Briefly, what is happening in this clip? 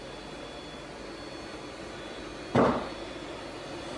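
Steady low hum of an idle Geeetech E180 mini 3D printer's cooling fan.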